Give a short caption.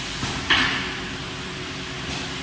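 High-frequency blister cutting machine working.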